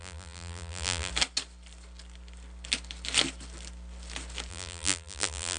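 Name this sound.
bubble wrap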